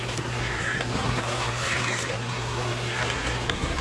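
Steady rush of fast river current washing along a rocky riprap bank, with a constant low hum underneath.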